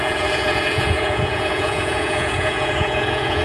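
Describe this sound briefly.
New Holland 8060 combine harvester running as it cuts rice: a loud, steady, many-toned machine drone.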